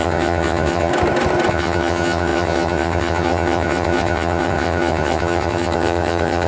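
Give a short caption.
Janome CM17 sewing machine running a straight stitch, sewing a binding down along a quilt's edge. It runs at a steady speed: needle strokes in a fast, even rhythm over a steady motor hum.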